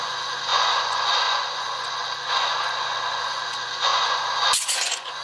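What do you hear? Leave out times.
Lionel sawmill accessory's vibrating mechanism buzzing and rattling in uneven surges over a steady hum.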